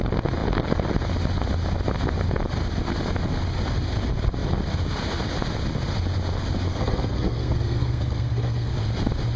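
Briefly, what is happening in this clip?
Wind buffeting the microphone on a moving motorboat, over the steady low drone of the boat's motor and the rush of water.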